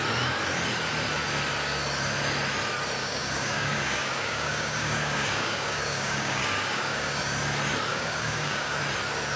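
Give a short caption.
Shark DuoClean Powered Lift-Away upright vacuum (AX910UK) running with its motorized pet brush tool worked over a fabric sofa cushion: a loud, steady rush of suction under a motor whine that wavers in pitch as the tool moves.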